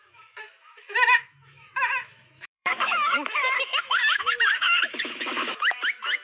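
Baby vocalising with two short high calls, then from about two and a half seconds in, continuous baby laughter and giggling.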